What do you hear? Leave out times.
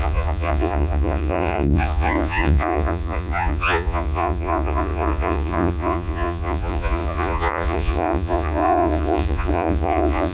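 A litter of 16-day-old Havanese puppies whimpering and squeaking, many short little cries following one another.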